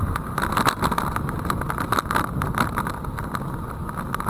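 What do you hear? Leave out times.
Steady rush of wind on the microphone of a camera mounted on a moving road bike, with the hiss and rumble of tyres on a wet road.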